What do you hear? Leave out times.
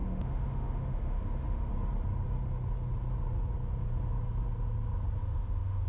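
UTV engine running while driving a rough dirt trail.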